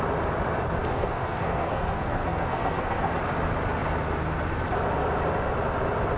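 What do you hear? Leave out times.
Farm tractor's diesel engine running steadily under load as it hauls and tips a silage trailer.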